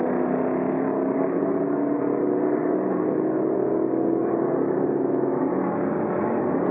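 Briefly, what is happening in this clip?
Ford roadster's stroked and bored, fuel-injected flathead engine running steadily.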